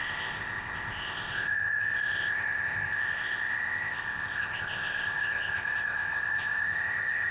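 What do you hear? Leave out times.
A chorus of frogs trilling.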